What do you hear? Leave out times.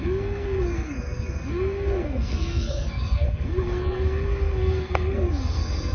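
Huina 1/14-scale RC excavator's electric motors whining in separate strokes, each rising in pitch, holding and dropping away, as the boom, arm and turntable move to dig sand and swing it over the truck.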